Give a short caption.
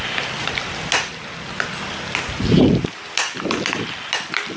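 A kitchen utensil knocking and scraping in a bowl of boiled potatoes and milk being mixed for mashed potato.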